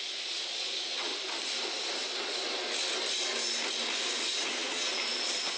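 JR Freight EF210 electric locomotive and Koki container flat wagons passing close by: wheels running over the rails, growing louder as the locomotive goes past, with sharp clacks at rail joints and a steady hum joining about halfway.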